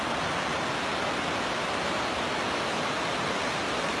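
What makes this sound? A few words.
rushing noise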